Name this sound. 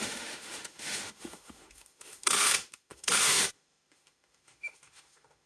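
packing paper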